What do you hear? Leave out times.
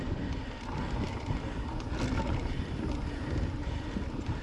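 Mountain bike rolling over a dirt singletrack, heard through a handlebar-mounted camera: a steady low rumble of wind on the microphone and tyres on dirt, with many small knocks and rattles from the bike over bumps.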